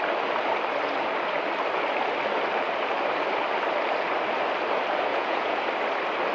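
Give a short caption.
Small shallow stream running over rocks and a low cascade: a steady rush and splash of water that does not change.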